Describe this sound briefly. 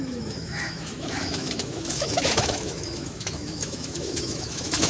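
Domestic pigeons cooing softly in a loft.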